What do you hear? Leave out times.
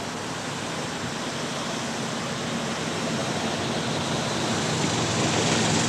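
Steady rushing of wind and water around a moving canoe, growing slowly louder.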